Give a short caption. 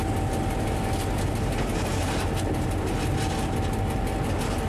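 Diesel locomotive running steadily at low speed. There is a low engine drone with a steady high whine above it, and the wheels roll over the jointed track with faint clicks.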